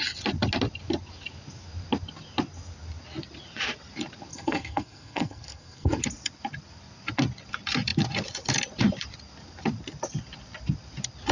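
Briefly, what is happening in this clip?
Scattered metal clicks and clinks of a socket on an extension bar working the fan shroud bolts, irregular and fairly faint.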